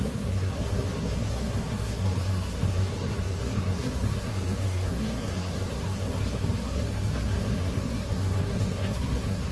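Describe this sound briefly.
Pakora batter deep-frying in hot oil in a pan, a steady sizzle with a few small pops, under a steady low mechanical hum.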